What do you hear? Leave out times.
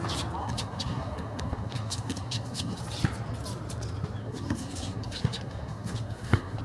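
A basketball game on an outdoor court heard from a distance: scattered sharp knocks of the ball bouncing and footsteps shuffling on the hard surface.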